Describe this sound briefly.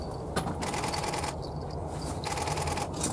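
Camera shutters firing in continuous bursts, short rapid runs of clicks repeated many times at irregular gaps.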